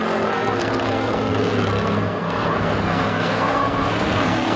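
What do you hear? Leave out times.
Several hobby-class pickup race trucks running hard around a paved oval, their engines overlapping, with the engine note rising and falling as they accelerate and lift through the turns.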